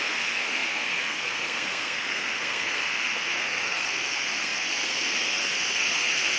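Steady rushing of falling water, an even roar with no breaks.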